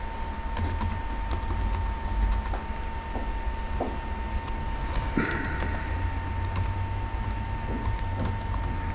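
Typing on a computer keyboard: a run of quick, irregular key clicks as an email address is entered, over a faint steady tone and low hum.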